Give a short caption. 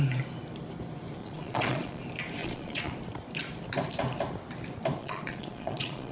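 Close-miked mouth sounds of eating turkey breast: chewing with wet lip smacks and many short, sharp mouth clicks.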